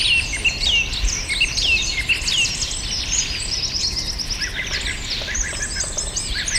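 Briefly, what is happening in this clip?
Small songbirds chirping and singing over one another: a dense, unbroken run of short, high, quick calls and trills.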